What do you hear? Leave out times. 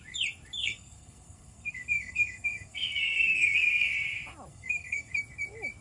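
Small songbirds chirping and singing, with short repeated phrases, fast trills and quick downward-sweeping notes following one another.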